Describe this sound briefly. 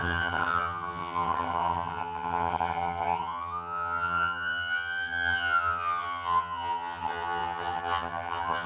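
Fire truck sirens wailing, their pitch falling slowly and swooping back up in long sweeps, more than one at a time.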